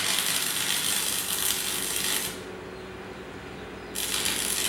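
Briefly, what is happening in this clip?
Stick welding.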